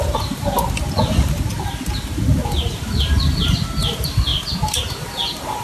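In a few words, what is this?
pruning shears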